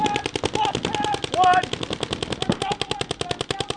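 Paintball markers firing rapid streams of shots, more than ten a second, several guns overlapping into one continuous rattle.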